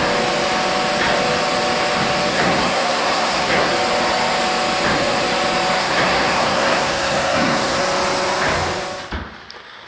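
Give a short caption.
Airlessco HSS 9000 hydraulic airless sprayer running while its gun sprays gypsum skim coat.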